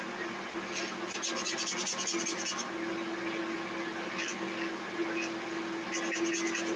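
Felt-tip marker scratching across paper in quick back-and-forth colouring strokes. They come in two bursts, about a second in and again about six seconds in, over a steady low hum.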